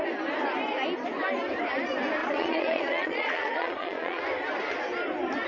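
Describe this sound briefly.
A crowd of schoolchildren chattering, with many voices overlapping at once.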